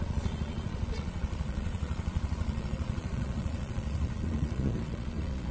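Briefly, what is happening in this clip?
12 hp power tiller's single-cylinder diesel engine running steadily as it pulls the tilling implement through wet rice-field mud.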